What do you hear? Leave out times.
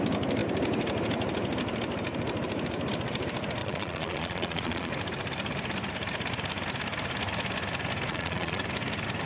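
Miniature steam locomotive running, heard from the footplate: a fast, steady rhythm of exhaust beats and wheels on the rails.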